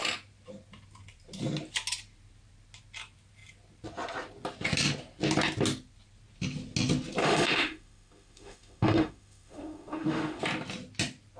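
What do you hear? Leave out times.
Hands working with a wall light switch, thin electrical wires and a screwdriver on a wooden tabletop: irregular bursts of scraping, rustling and clicking, about six in all, with short pauses between them.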